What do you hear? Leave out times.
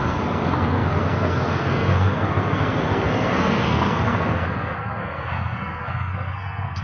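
A car driving past close by.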